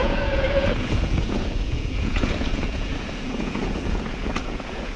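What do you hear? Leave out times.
Mountain bike rolling fast over dirt singletrack: steady wind buffeting the microphone and tyre roar, with the bike's frame and chain rattling.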